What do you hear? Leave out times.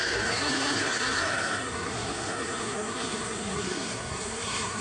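Turbofan engines of a Cessna 525A Citation CJ2+ business jet whining as it rolls along the runway after landing.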